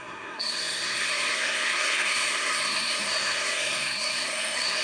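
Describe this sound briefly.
Small toy quadcopter drone's four electric motors and propellers whining at a high pitch.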